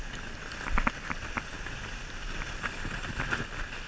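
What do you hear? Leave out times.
Sled sliding down a snowy slope: a steady scraping hiss of the sled over the snow, broken by frequent knocks and clicks as it hits bumps.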